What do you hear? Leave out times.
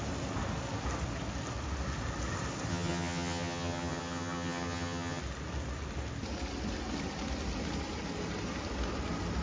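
Torrential rain pouring down and floodwater rushing across pavement, a steady dense hiss.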